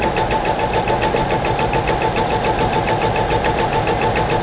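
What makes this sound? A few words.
sewing machine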